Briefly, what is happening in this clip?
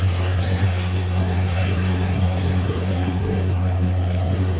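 Ford 8340 tractor's straight-piped diesel engine running steadily under load as it pulls a round baler through hay, a deep even exhaust note.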